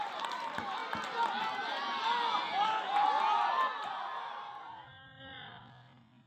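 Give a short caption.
A couple of sharp smacks of a sepak takraw ball being kicked.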